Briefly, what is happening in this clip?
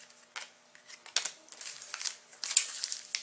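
A trading-card pack wrapper being torn open and crinkled by hand.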